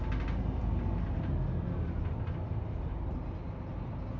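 Scania K310UB city bus heard from inside the cabin: a steady low rumble of its diesel engine and drivetrain, with a few brief rattles near the start.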